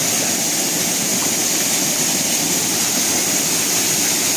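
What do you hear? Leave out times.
Waterfall pouring into a plunge pool: a steady rush of falling water.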